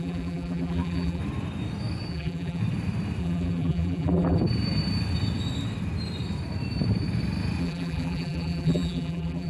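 Freight train of covered boxcar wagons rolling past close by: a steady low rumble of wheels on rail with thin, high wheel squeals over it. About halfway through there is one loud knock, and two fainter knocks follow later.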